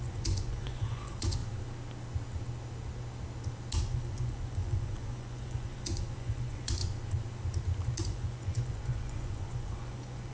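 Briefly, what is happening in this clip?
Computer keyboard keys clicking as text is typed, a single key at a time at an irregular pace.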